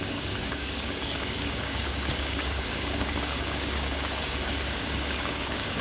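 Pork and bamboo-shoot coconut curry bubbling at a steady boil in a wok over a gas burner, with a constant low rush underneath.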